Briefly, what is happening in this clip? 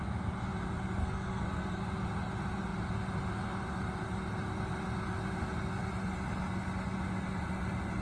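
John Deere 9770 combine and a John Deere tractor pulling a grain cart, their diesel engines running together in a steady drone with a strong low hum.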